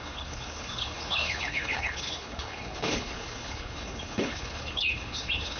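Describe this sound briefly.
Small songbirds chirping and trilling in short repeated phrases over a steady low hum, with a few sharp clicks now and then.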